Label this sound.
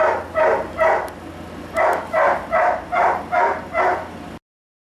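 puppy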